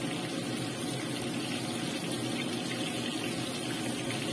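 Battered chicken pieces deep-frying in hot oil in a pan, a steady sizzling and bubbling.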